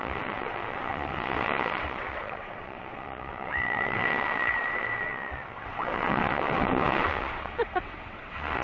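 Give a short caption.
Small sea waves breaking and washing over the shallows.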